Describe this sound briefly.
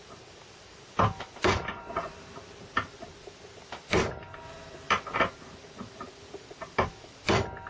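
Hammer blows on a drift driving the sintered bush further into a Land Rover Series 3 transfer box front output shaft held in a vise.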